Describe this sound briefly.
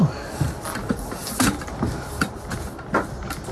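Footsteps on old wooden floorboards: scattered knocks and clicks.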